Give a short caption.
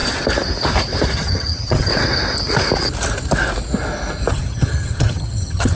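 Footsteps climbing a rocky trail: irregular scuffs and knocks of shoes on stone, with low bumps.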